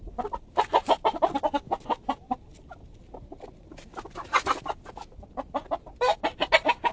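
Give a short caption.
Domestic chickens clucking.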